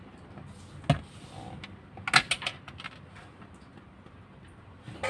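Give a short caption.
Scattered clicks, taps and knocks of hands and tools working on a plastic car armrest console as it is fastened in place.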